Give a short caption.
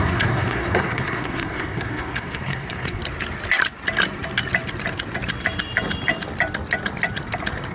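Hand-lever hydraulic pump and hole punch being worked on a metal plate: scattered metal clicks and knocks.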